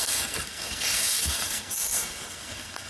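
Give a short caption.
Footsteps and rustling through wet leaf litter as a person walks between beehives.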